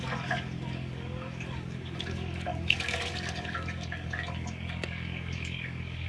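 Water dripping and splashing into a metal basin as a wet cloth is wrung out by hand.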